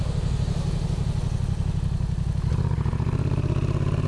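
A Yamaha XSR 700's parallel-twin engine runs at low, steady revs while the motorcycle is being ridden.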